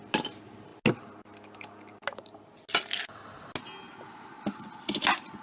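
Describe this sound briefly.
A large kitchen knife cutting through apples and knocking down onto a white plastic cutting board.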